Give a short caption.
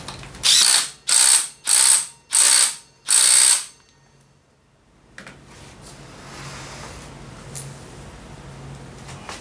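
A few scattered tool clinks over a steady low hum.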